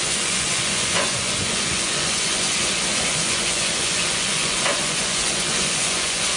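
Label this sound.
steam locomotive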